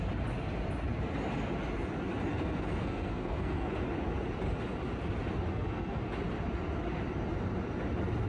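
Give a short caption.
2023 Kawasaki R211A subway car running through a tunnel, heard from inside the car: a steady rumble of wheels on rails.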